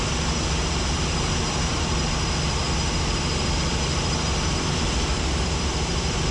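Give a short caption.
Helicopter in flight: a loud, steady drone of rotor and turbine engine.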